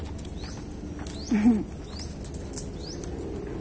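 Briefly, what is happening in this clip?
Outdoor nature ambience.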